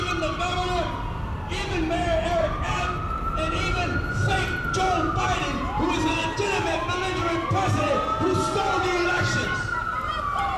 A small group of protesters stands against masks and COVID-19 vaccines mandates.
Using conspiracy theory rhetoric, a man with a megaphone shares his views on mandates.